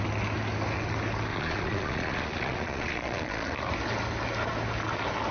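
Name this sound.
truck engine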